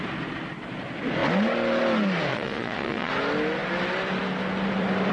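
Lamborghini Miura's V12 engine revving sharply up and back down, then pulling away with a slowly rising engine note that settles into a steady drone.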